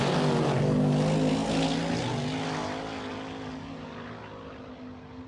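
Two drag-racing cars launching side by side at full throttle, engines running hard with a rising note, then the sound fades steadily as they pull away down the strip.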